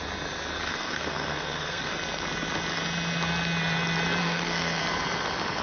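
Battery-powered toy train's small electric motor whirring steadily as it pulls wooden Shinkansen N700 cars along plastic track, with a few light clicks from the wheels and track. It grows louder in the middle as the train passes close by.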